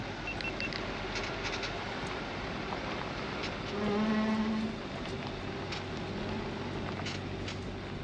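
Nissan Patrol Y62 rolling slowly along a dirt road, its tyres on loose gravel and its engine making a steady rumble with scattered small clicks and crunches. A brief low tone lasting about a second comes about four seconds in.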